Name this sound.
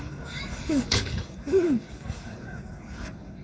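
bean bag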